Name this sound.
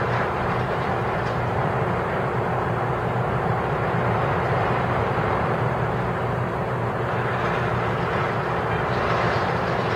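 material handler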